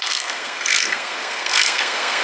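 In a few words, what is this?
ratchet wrench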